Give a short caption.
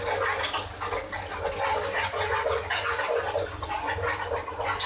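Tempering water with mustard seeds, curry leaves and green chillies heating in a nonstick frying pan, coming up to the boil with an irregular bubbling crackle while a spoon stirs the sugar in to dissolve.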